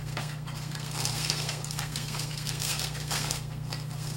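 Soft, irregular crinkling of plastic wrap being handled and folded around a square of baked egg, over a steady low hum.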